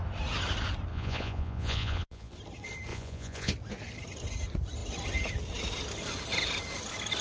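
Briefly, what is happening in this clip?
Radio-controlled crawler trucks driving over ice and crusted snow: small electric motors and gears whining, with tyres scraping and crunching, rising and falling as they move.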